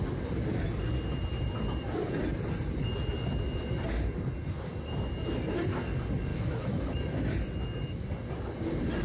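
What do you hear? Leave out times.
Long freight train of covered hopper wagons rolling steadily past close by: a continuous rumble with wheels clicking over rail joints, and a high thin wheel squeal that comes and goes.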